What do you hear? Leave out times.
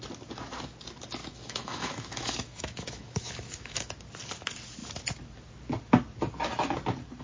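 Trading-card packaging being handled off to the side: plastic wrap torn and crinkled in short, quiet spells, with small clicks and rustles between.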